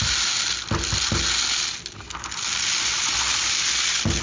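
Dry rice pouring through a plastic funnel and trickling down into a cardboard paper towel tube lined with an aluminum foil coil: a steady hiss with a few knocks, dipping briefly about two seconds in.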